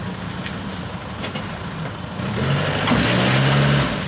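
A recovery vehicle's engine running, then revved hard for about a second and a half near the end as it pulls on a tow strap to snatch a stuck 4x4 out of a water-filled hole, before dropping back.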